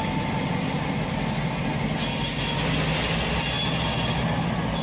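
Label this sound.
diesel locomotive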